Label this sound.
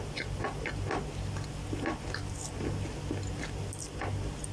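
chewing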